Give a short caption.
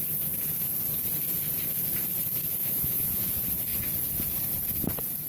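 Steady rain falling on a wet concrete balcony.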